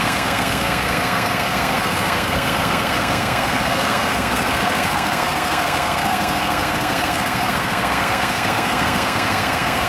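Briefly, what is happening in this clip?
An engine running steadily at a constant speed, with a steady tone held throughout.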